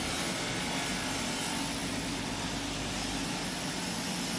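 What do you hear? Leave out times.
Straight-line glass edging machine running.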